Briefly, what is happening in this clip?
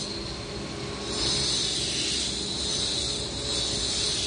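A handheld power tool working the asphalt of a road cut.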